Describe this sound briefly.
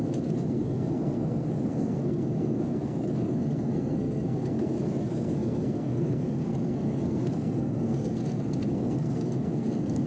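Steady cabin drone of an Airbus A330-200 airliner in flight, engine and airflow noise heard from inside the cabin as an even, low rumble that doesn't change in level.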